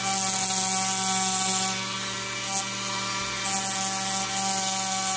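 Dremel rotary tool on a flex shaft running at low speed with a steady motor hum, its sanding drum grinding lightly into foam board in two spells of about two seconds each, the second starting a little past the middle.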